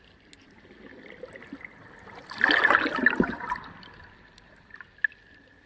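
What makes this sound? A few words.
aquarium water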